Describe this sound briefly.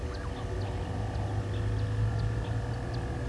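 Outdoor waterhole ambience.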